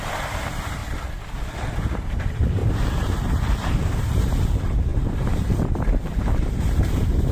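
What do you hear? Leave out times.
Wind buffeting the microphone of a camera carried by a downhill skier, with the hiss and scrape of skis on the snow.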